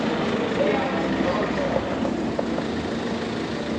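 Steady outdoor street noise with a low hum, and faint snatches of people's voices.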